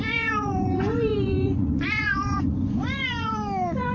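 Cats meowing in their carriers inside a moving car: about four long, drawn-out meows in a row, each falling in pitch, over a steady low road rumble. Plaintive crying of unhappy cats shut in carriers for a car ride.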